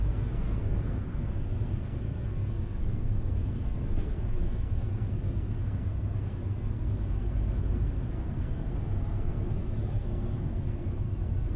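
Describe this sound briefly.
Vehicle engine and road noise.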